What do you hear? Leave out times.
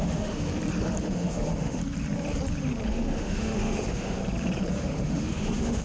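A LEGO train's motor running with a wavering whine as its wheels rattle over plastic LEGO track.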